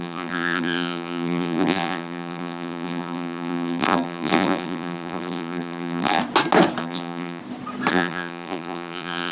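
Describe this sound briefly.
Irregular sharp clicks and taps of small PVC plastic pieces being handled, cut and set down on a cutting mat, about a dozen in all, with a faint low hum underneath.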